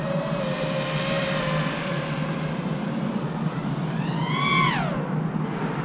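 FPV quadcopter's brushless motors whining, the pitch wandering up and down with the throttle. About four seconds in, a burst of throttle sends the whine sharply higher and louder, then it drops away quickly.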